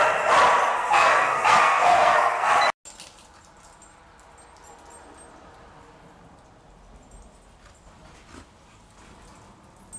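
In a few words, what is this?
dog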